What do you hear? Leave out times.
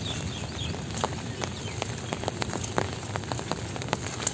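Light rain falling: a steady patter with many irregular sharp drop hits.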